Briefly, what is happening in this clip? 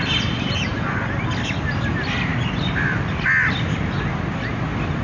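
Birds calling: a steady scatter of short chirps and calls over outdoor ambience.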